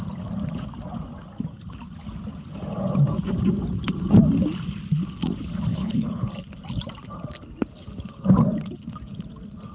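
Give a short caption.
Muffled underwater sound picked up by a submerged camera: a steady low rush of water, broken by four short, louder surges spread through it.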